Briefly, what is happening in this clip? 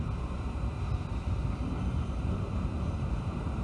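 MÁV M41 diesel-hydraulic locomotive running under load as the train gathers speed.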